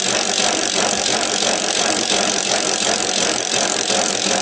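Road bicycles rolling past with freewheels ticking lightly, about three ticks a second, over a steady high hiss.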